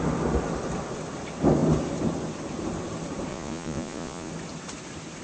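Thunder rumbling over steady rain, with a second louder clap about one and a half seconds in that fades away slowly.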